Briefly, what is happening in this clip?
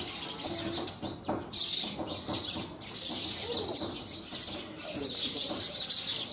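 House sparrows chirping: a steady stream of overlapping high chirps.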